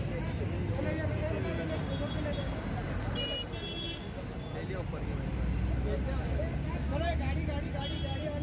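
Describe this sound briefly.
Street traffic running with voices talking in the background.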